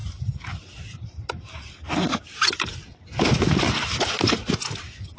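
Plastic carrier bag rustling and crinkling as a freshly caught fish is handled into it, loudest in a burst about three seconds in.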